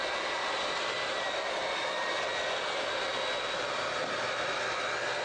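Hamilton Beach electric hand mixer running steadily with a constant motor whine, its beaters whipping cream cheese butter frosting in a stainless steel bowl as confectioner's sugar is beaten in.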